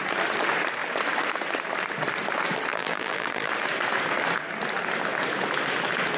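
Audience applauding, a dense run of claps that drops away suddenly about four and a half seconds in.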